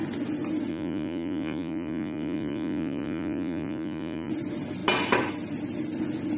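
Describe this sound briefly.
A utensil knocking and scraping against a cooking pot as cooked rice is stirred and fluffed.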